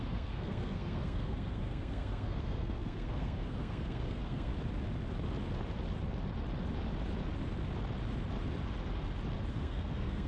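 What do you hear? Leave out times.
Steady road noise of a car travelling on a wet expressway, its tyres hissing on the rain-soaked surface, with wind buffeting the microphone into a deep, unbroken rush.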